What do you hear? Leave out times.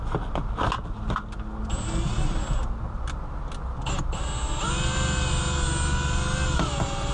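Cordless drill with a right-angle drive and long bit turning a wire-out winder, reeling the cutting wire through the windshield urethane.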